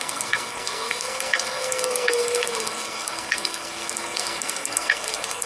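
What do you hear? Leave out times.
About a dozen faint, irregularly spaced clicks as the selection is stepped letter by letter across the Apple TV's on-screen search keyboard with the remote.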